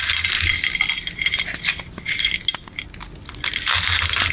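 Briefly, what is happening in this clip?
A knife sawing through the crisp breadcrumb crust of deep-fried rice balls.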